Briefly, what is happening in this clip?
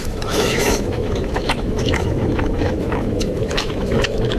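Close-miked eating.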